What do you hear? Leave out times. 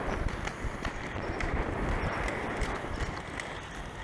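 Inline skate wheels rolling on a concrete sidewalk: a steady rumble with scattered sharp clicks as the wheels cross the slab joints.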